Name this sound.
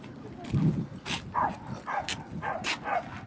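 dog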